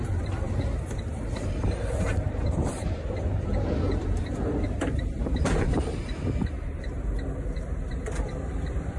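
Truck engine running, heard as a steady low rumble inside the cab, with a loud knock about five and a half seconds in and a few lighter clicks.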